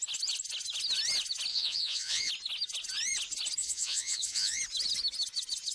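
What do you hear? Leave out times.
Bird-trapping lure call.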